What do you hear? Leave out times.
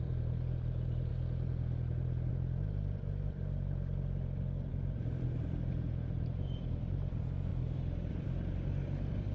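Honda CB650F's inline-four engine running steadily at low road speed while being ridden.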